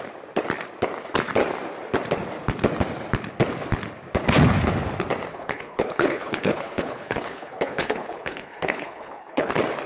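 Ground-launched fireworks going off in a rapid, continuous run of sharp pops and bangs with crackle between them, loudest about four and a half seconds in.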